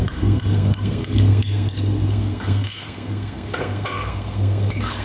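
Beaten yogurt being scraped off a bowl with a metal spatula into a wok of frying onion and spice masala, with sizzling and irregular spatula scrapes and clicks against the pan. A steady low hum runs underneath.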